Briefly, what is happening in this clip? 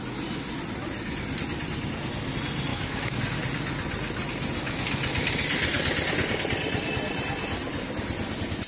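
Steady low rumble of street traffic and running engines.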